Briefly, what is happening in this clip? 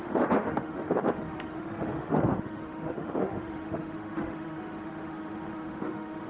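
The boat's engine running with a steady hum.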